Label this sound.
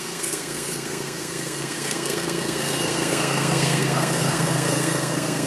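vehicle engine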